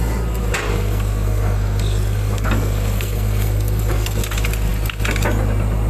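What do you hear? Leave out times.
Hitachi hydraulic excavator running steadily under load, heard from the operator's cab, with irregular knocks and scrapes as its steel bucket digs and drags wet mud and plant debris out of a ditch.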